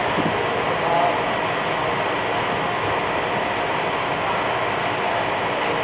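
Steady machinery and ventilation noise with faint high steady tones. Near the end comes one sharp snap, in keeping with a minor electrical discharge still breaking out inside the freshly charged acrylic block.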